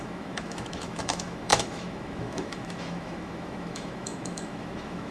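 Computer keyboard typing: a run of quick key clicks, dense at first and thinning out in the second half, with one sharper click about one and a half seconds in.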